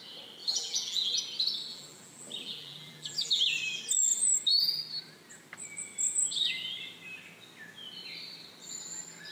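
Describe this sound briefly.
Birds chirping and singing: many short chirps, trills and quick downward sweeps, coming in clusters with brief pauses between them.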